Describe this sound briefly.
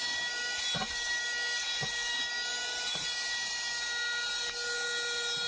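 Bergmann Tornado 12V handheld car vacuum cleaner running steadily, a constant motor whine over the hiss of rushing air, with occasional small ticks as it picks up dirt.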